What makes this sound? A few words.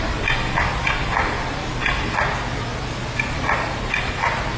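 drawing tablet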